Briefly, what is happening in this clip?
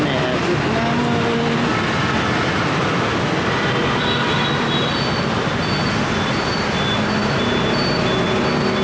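Road traffic noise.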